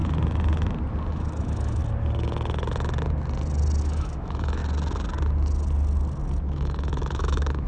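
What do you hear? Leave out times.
Orange-and-white stray cat purring loudly at close range while being stroked on the head and chin.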